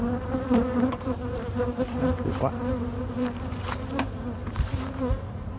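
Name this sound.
honey bee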